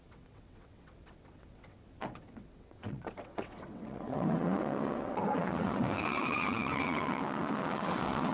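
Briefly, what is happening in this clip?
A few sharp clicks.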